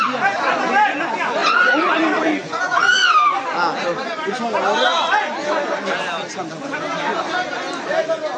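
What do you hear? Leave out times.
Crowd of many people talking and calling out over one another.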